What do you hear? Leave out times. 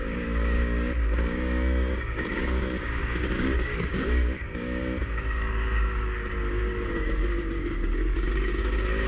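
Dirt bike engine running under changing throttle.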